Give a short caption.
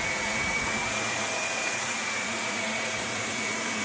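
Upright vacuum cleaner running steadily as it is pushed over carpet: a constant rush of air under a steady high motor whine and a lower hum.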